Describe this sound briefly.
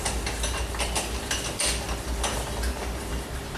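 Scattered light clicks and taps of hand work on the engine.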